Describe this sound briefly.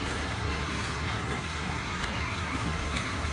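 Pneumatic automatic carton bagging machine running.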